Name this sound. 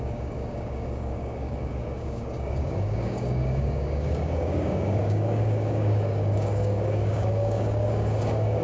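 bus engine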